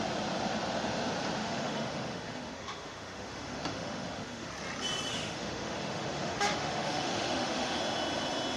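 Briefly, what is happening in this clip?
JCB backhoe loader's diesel engine running under load as the machine pushes and levels sand with its front bucket.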